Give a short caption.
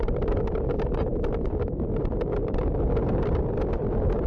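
Steady rush of cyclone wind and heavy rain buffeting the microphone on a moving vehicle, with a dense patter of raindrop ticks.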